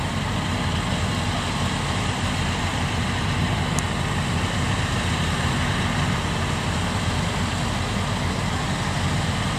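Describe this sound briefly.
Kubota DC93 combine harvester's diesel engine running steadily at a constant speed.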